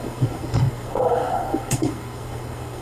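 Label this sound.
clicks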